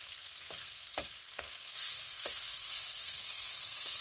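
Diced ham and onion sizzling in a frying pan, stirred with a wooden spatula that knocks lightly against the pan a few times.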